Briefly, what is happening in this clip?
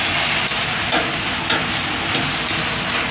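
Freshly oven-roasted pork spareribs sizzling in their hot pan, a steady hiss with scattered sharp pops of spitting fat.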